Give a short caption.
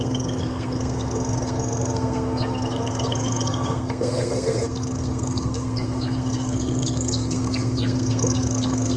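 Night chorus of small animals.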